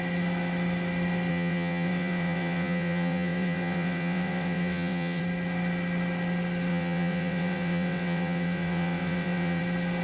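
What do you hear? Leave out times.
CNC milling machine cutting a golf putter's face under coolant spray: a steady hum with several fixed tones from the spinning spindle and cutter.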